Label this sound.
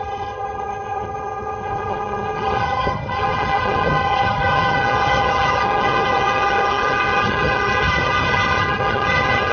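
car horn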